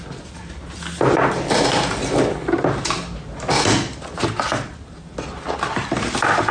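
Hands handling a long white cardboard box: the lid coming off, the box knocked down on a wooden desk, and fingers scraping and rustling inside it. Irregular scrapes with a few sharp knocks.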